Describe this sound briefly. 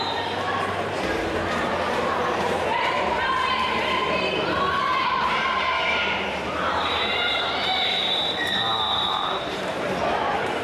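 Voices and chatter echoing in a large hall during a roller derby jam, with short high referee whistle blasts.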